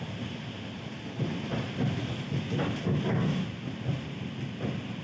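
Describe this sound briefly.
ED4M electric train running between stations, heard from inside the passenger car: a steady low rumble with irregular clatter of wheels over the rail joints.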